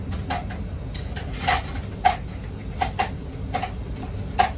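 A series of light, sharp clicks or taps, about seven or eight spaced irregularly over a few seconds.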